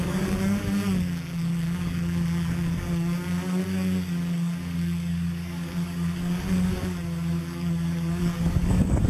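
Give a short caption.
Scratch-built tricopter's three electric motors and propellers whining steadily in flight, the pitch sagging and rising a few times as the throttle changes.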